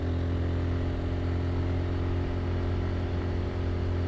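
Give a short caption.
Motor scooter engine running steadily while riding, with wind rush over the microphone.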